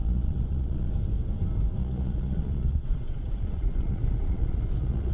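Boeing 717 on its takeoff roll, heard from inside the cabin: the rear-mounted Rolls-Royce BR715 turbofans at takeoff thrust and the wheels on the runway make a loud, steady low rumble.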